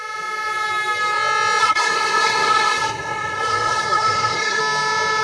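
A fan's air horn sounding one long, steady note over crowd shouting.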